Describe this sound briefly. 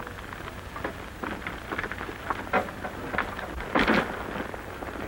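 Scattered small knocks and rustles as a stagecoach's express bag is lifted and tossed down to a holdup man.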